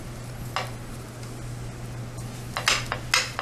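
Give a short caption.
Craft knife blade trimming soft polymer clay against a ceramic tile under patty paper: scattered sharp ticks and clicks, some in quick clusters, over a steady low hum.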